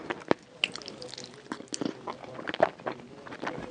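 Close-miked ASMR chewing of soft, sauce-soaked rfissa (shredded flatbread and chicken), with irregular wet mouth clicks and smacks; the sharpest smack comes a little before three seconds in.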